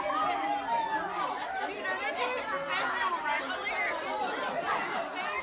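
Indistinct chatter of many people talking at once, with no single voice or words standing out.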